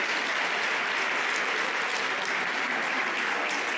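Audience applauding, a steady patter of many hands clapping that slowly dies down toward the end.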